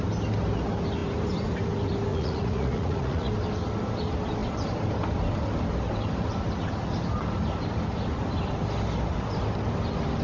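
Outdoor ambience: faint birds chirping here and there over a steady low hum.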